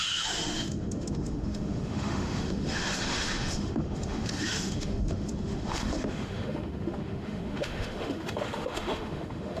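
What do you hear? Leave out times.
Wind rumbling on the microphone and water lapping against a plastic sit-on-top kayak at sea.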